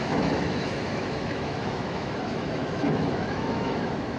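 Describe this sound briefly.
Heavy diesel engines of top-lift container forklifts running under work.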